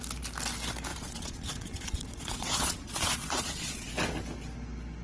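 Plastic shrink wrap being torn and peeled off a Blu-ray case, crinkling in irregular bursts that are loudest in the middle.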